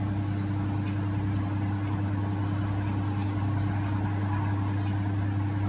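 A steady low hum, unchanging throughout, with no other clear sound over it.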